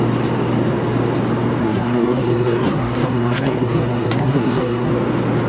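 Pencil scratching on paper in short, faint strokes as dimensions and arrows are sketched. A steady low hum runs underneath.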